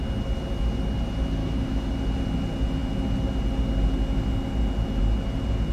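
Jet engines of an Airbus A320 at taxi idle: a steady low rumble with a constant thin high whine.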